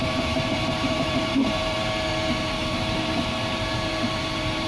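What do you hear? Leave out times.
Ultimaker 3D printer running a print: its stepper motors whine in several steady tones that wobble slightly as the print head moves.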